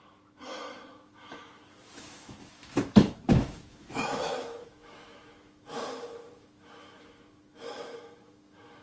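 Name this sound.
breathing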